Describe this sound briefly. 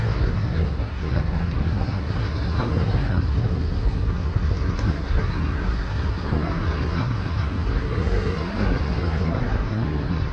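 Riding noise from a motor scooter at road speed: steady wind rumble on the microphone over the scooter's engine and the tyres and engines of surrounding traffic.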